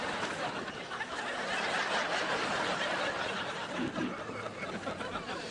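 Many people laughing together, the laughter slowly dying down.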